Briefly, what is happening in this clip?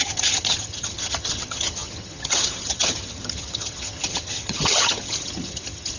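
Rustling and crackling of dry leaf litter and undergrowth as plants are handled, with many scattered snaps and clicks; a faint steady high hiss runs underneath.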